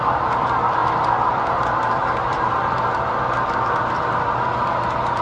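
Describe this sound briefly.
Model freight cars rolling steadily along the track: an even rolling whir of small metal wheels on rail, with faint irregular clicks as the wheels pass over rail joints.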